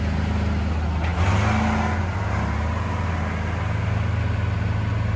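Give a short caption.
Diesel engines of an MB Trac 1400 turbo tractor and a Mercedes-Benz Unimog running under heavy load, towing two loaded trailers over soft ground.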